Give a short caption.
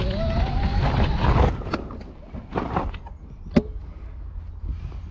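Folding mobility scooter jolting and rattling over a rough path, in two loud stretches with a brief rising whine in the first. Between them come a few sharp knocks.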